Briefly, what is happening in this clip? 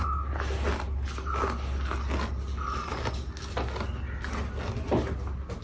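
Calf chewing and biting grass: a run of short, soft crunches.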